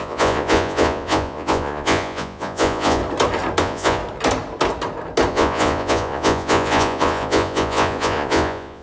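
Hand-cranked working model of a four-stamp mill: cams on the turning shaft lift the stamps and drop them in turn, a steady rhythmic pounding of about four to five blows a second that stops about eight and a half seconds in.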